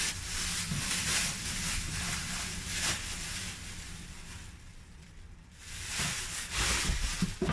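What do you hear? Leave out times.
Thin plastic carrier bags rustling and crinkling in irregular spells as groceries are handled and pulled out.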